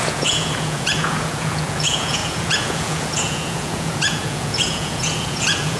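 A brief clatter of rock falling off a shale face just after the start. Then short, high chirps repeat irregularly, about every half second.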